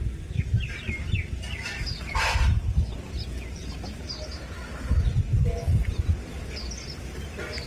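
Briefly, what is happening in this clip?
Birds chirping and a hen-like clucking call in the background, over irregular low thumps and rumble.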